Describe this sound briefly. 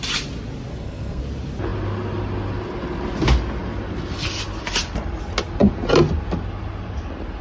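Light handling rustles and clicks.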